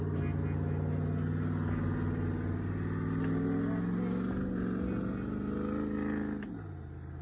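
Pickup truck engine held at high revs during a burnout, its rear tyre spinning in its own smoke. The engine note climbs slowly, then drops off sharply near the end as the throttle is released.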